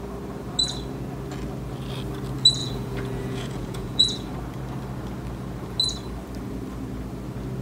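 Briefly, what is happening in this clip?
Baby squirrel squeaking.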